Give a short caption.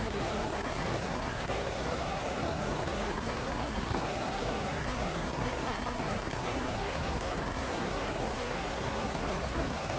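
Loud, steady wind roar on the microphone of a camera riding on a Honda Deauville NT650V motorcycle at motorway speed, with no engine note standing out above the rush.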